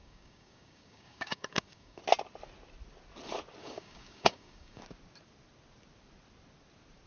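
Hands handling small camp gear: a quick run of sharp clicks, a louder click, a short scraping rustle, then one last sharp click.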